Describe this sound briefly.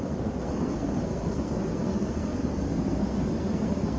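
Honey bees humming at a hive entrance: the steady low drone of many wings.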